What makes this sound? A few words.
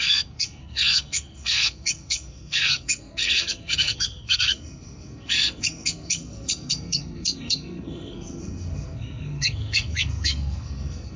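shrike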